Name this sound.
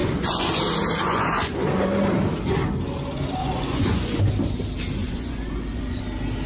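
drilling machine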